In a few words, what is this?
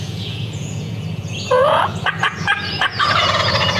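turkey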